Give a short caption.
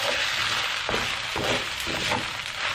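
Fried rice with egg sizzling in a wok while a wooden spatula stirs and scrapes it, with many short scraping strokes.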